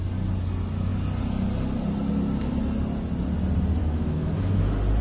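A steady low mechanical rumble, like a motor running, that swells in its deepest range near the end.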